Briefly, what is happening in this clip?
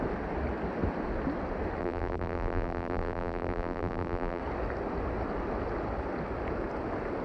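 Creek water flowing steadily, with a handful of short knocks.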